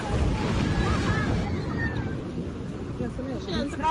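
Steady rush of splashing water and surf with wind on the microphone, and faint voices in the background; a voice comes through more clearly near the end.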